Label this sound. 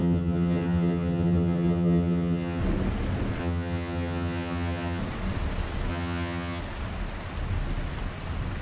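rain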